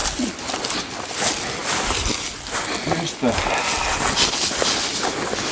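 Footsteps on the forest floor and rustling of pine branches brushing against clothing as two people push through young pine brush, an irregular run of short crunches and swishes.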